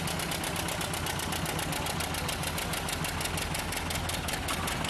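John Deere Model R's two-cylinder diesel engine idling steadily, with an even beat of about seven to eight pulses a second.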